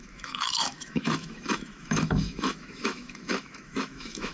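Close-up crunching of a Chips De Madrid potato chip being bitten and chewed: one loud crunch about half a second in, then a run of short crunches, about three a second.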